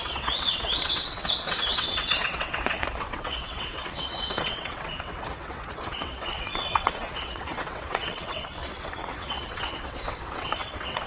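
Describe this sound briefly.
Forest ambience of many birds chirping and calling, short high wavering calls overlapping one another.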